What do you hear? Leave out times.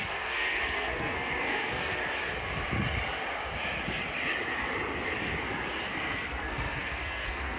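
Airbus A321 jet engines running at takeoff thrust during the takeoff roll, a steady rush of noise, with irregular low wind thumps on the microphone.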